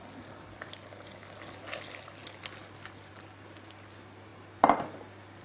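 Hot water and oil poured from a stainless steel saucepan into semolina while a wire whisk stirs and scrapes in a ceramic bowl, with light clinks. About four and a half seconds in, one sharp knock as the saucepan is set down on the wooden worktop.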